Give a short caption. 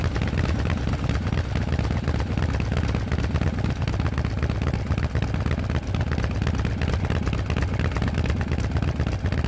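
Harley-Davidson Forty-Eight's 1200 cc air-cooled V-twin running steadily under way through a Vance & Hines exhaust: a rapid, even train of deep exhaust pulses.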